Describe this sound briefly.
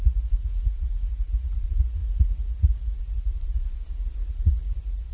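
A low rumbling hum with scattered soft thumps.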